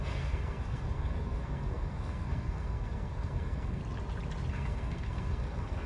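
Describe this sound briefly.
Water lapping and trickling against a small boat's hull, under a steady rumble of wind on the microphone.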